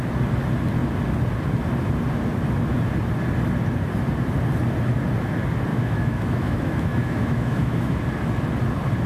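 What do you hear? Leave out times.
Interior running noise of a JR Central N700A Shinkansen heard from inside the passenger cabin: a steady, even rumble with a faint high whine held at one pitch.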